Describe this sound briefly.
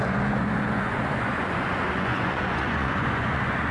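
Street noise of idling vehicles and passing traffic.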